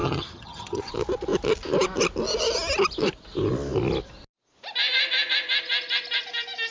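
Pigs grunting as they root in the dirt, short grunts one after another. After a brief silence about four and a half seconds in, an alpaca gives a high, rapidly pulsing call.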